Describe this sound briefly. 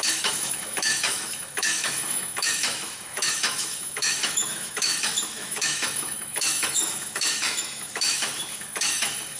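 Flat wooden spoon hot-pressing machine cycling.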